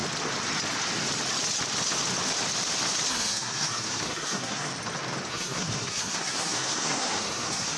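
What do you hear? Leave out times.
Wooden side-friction roller coaster train rumbling steadily along its wooden track, heard on board, with wind buffeting the microphone.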